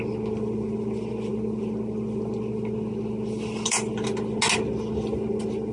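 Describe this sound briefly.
Small clicks and clinks as makeup items such as powder and brushes are handled.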